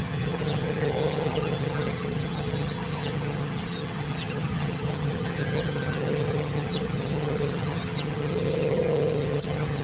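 Insects chirring steadily, with a steady hum and a low rumble beneath; the hum swells a little near the end.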